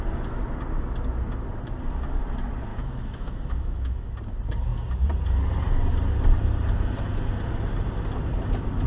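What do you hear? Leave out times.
Car traffic and a car horn heard from inside a moving car.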